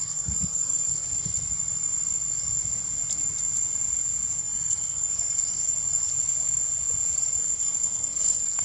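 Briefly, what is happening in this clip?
Insects singing a steady high-pitched drone.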